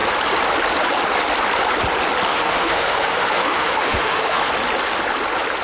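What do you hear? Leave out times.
Running water.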